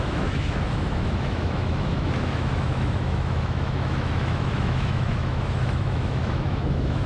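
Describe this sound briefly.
Motorcycle engine running at a steady cruising note while riding, with heavy wind rushing over the microphone.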